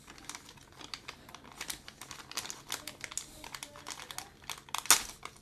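Small clear plastic parts bag crinkling as hands handle and open it: irregular crackles, with one louder crackle about four and a half seconds in.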